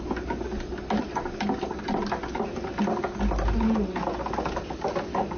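Metal spoon stirring coffee in a glass, clinking irregularly against the sides.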